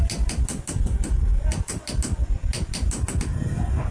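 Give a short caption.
Sharp light clicks in several short, quick runs: an eyeshadow brush tapping against a small plastic pigment pot as it is loaded with powder.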